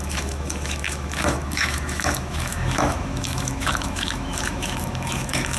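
A fork mixing and mashing guacamole in a glass bowl: wet squishing with irregular sharp clicks as the fork works through the mix.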